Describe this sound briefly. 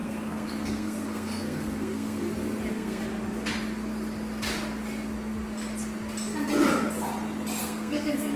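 A steady low hum runs throughout, broken by a few sharp knocks and clinks of steel kitchenware on a counter.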